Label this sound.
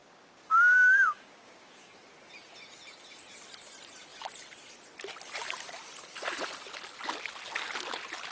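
caiman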